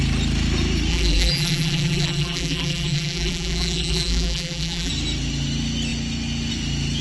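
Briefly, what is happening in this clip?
Engine of a compact machine moving a portable building, running steadily with a low hum.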